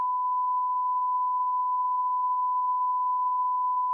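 Bars-and-tone line-up signal: a steady, unwavering 1 kHz sine test tone that starts with a faint click just after the beginning. It is the reference tone that goes with colour bars, used to set audio levels before the programme.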